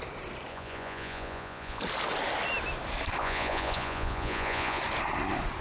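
Wind on the microphone and small waves lapping at the shore, getting louder about one and a half seconds in, with scuffing and rustling as a landed striped bass is handled on the wet sand.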